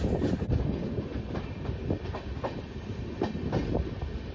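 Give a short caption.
Express passenger train running along the line, heard from the open coach door.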